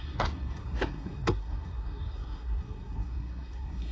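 Three sharp clicks about half a second apart, from the armrest's plastic fittings being handled at its base, over a steady low rumble.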